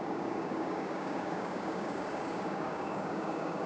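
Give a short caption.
Boeing 737-800's CFM56 turbofan jet engines running steadily as the airliner rolls along the runway.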